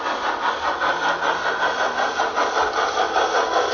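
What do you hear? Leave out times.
LGB G-scale model train, an 0-8-0 Rügen steam locomotive with passenger cars, running along the track with a rapid, even rattle of wheels and motor.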